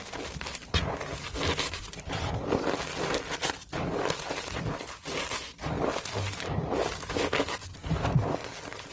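Crumbled gym chalk being pressed and squeezed by rubber-gloved hands: soft, uneven crunching and crumbling of powder and small lumps, a stroke about every second. A louder thump comes near the end.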